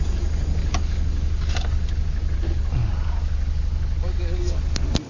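Low, steady rumble of a safari 4x4's running engine heard from inside the cabin, with a few sharp knocks and rattles. It cuts off abruptly about five seconds in, leaving a much quieter outdoor background.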